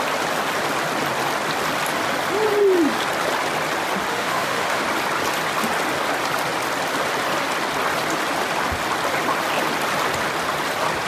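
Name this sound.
stream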